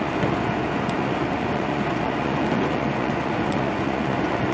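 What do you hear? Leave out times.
Steady in-cab drone of a semi truck cruising on a wet highway: engine and drivetrain rumble mixed with tyre hiss from the wet road, with a faint steady whine and an occasional light tick.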